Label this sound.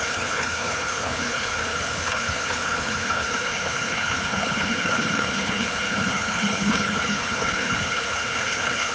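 electric motor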